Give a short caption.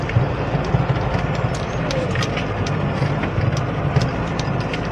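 Car engine running steadily while driving over rough snowy ground, heard from inside the cabin, with frequent small knocks and rattles from the bumpy ride.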